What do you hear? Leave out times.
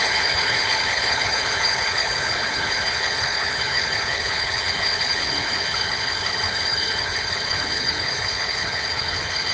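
Recorded diesel engine sound from the onboard speaker of an Athearn RTR HO-scale SD40R model locomotive, running steadily and fading slowly as the engine moves away. The model hopper cars roll along the track in the background.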